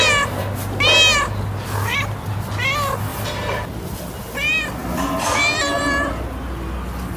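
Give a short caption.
Tabby-and-white cat meowing over and over, many short meows that rise and fall in pitch, sometimes several in quick succession.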